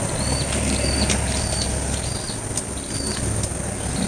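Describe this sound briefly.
Rural garden ambience: a steady high insect drone.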